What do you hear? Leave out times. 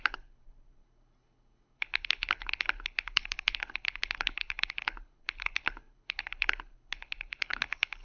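Typing on a Monsgeek M2 aluminium mechanical keyboard fitted with Akko V3 Cream Blue tactile switches: fast runs of keystrokes broken by short pauses.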